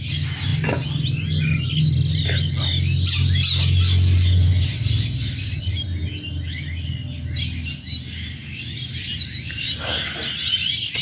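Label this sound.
birds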